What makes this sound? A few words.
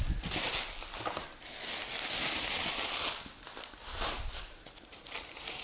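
bubble wrap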